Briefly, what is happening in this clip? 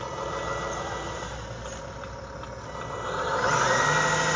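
A 1/10-scale RC truck's motor and gearbox whining as it is driven.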